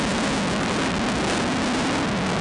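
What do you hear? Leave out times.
A motor vehicle's engine running at speed, its hum wavering slowly up and down, under a loud, steady rushing of wind and road noise.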